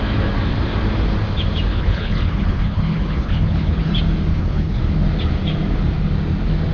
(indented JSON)
{
  "title": "仁德公園, Zhongli Dist., Taoyuan City - in the Park",
  "date": "2017-11-29 08:20:00",
  "description": "in the Park, Birds sound, Traffic sound, Binaural recordings, Sony PCM D100+ Soundman OKM II",
  "latitude": "24.95",
  "longitude": "121.27",
  "altitude": "139",
  "timezone": "Asia/Taipei"
}